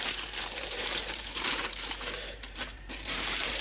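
Thin clear plastic bag crinkling and crackling irregularly as it is handled, with one sharper crackle about one and a half seconds in.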